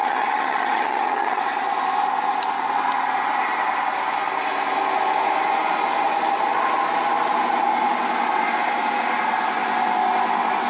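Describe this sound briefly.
Radio-controlled scale model Scania truck driving, a steady engine-like drone that has no deep bass.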